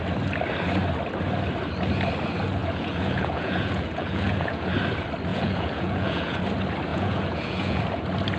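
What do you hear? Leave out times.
Wind buffeting the microphone and water washing along a plastic kayak's hull as it is pedalled across open water. The wash is steady, with an even, repeating rhythm.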